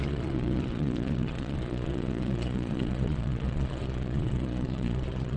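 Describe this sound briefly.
Bicycle riding noise picked up by a chest-mounted action camera: a steady low rumble.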